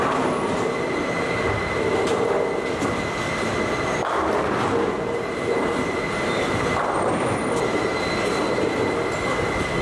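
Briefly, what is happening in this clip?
Bowling alley din: balls rolling down the wooden lanes with a continuous rumble, and pins crashing a few times across the lanes. A steady high-pitched tone runs through it.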